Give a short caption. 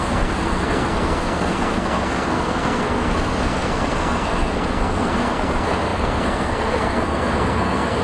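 Small Cheetah rice combine harvester running as it cuts and threshes rice: a loud, steady engine and machinery drone.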